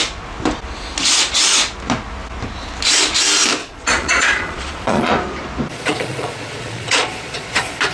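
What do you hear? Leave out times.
Power drill driving screws through a lathe faceplate into a wooden blank in four short bursts.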